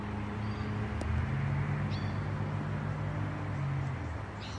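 Low, steady engine hum whose pitch shifts slightly, with a few short high bird chirps and a single click about a second in.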